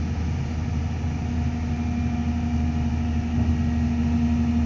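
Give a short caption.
Hyundai 350LC long-reach excavator's diesel engine running steadily while its hydraulics work the boom to lift a large pipe, with a steady whine over the engine drone.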